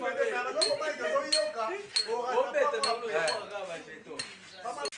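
A run of about six sharp metallic clinks, like metal striking glass or crockery, over people talking.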